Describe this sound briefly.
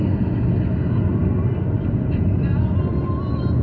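Car driving at road speed, heard from inside the cabin: a steady low rumble of tyres and engine.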